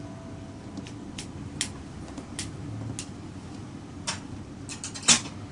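A cat's claws catching and pulling free of a fabric cushion as it kneads, making faint, irregular clicks and ticks. A short cluster of louder clicks comes about five seconds in.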